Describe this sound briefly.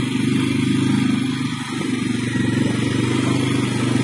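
CFMoto CForce 600 ATV's single-cylinder engine running steadily as the quad rides along a dirt forest track.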